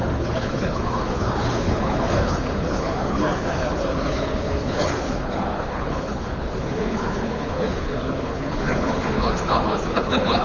Linz, Österreich - altstadt
Altstadt nachts, Linz